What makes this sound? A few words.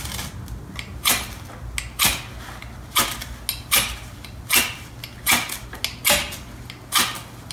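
ferro rod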